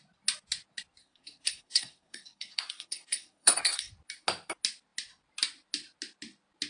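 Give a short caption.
Plastic model kit parts and runner being handled, giving a long series of sharp plastic clicks and snaps.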